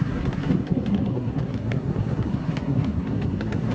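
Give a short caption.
Wind buffeting the microphone aboard a sailboat, with the rush of waves breaking against rocks underneath.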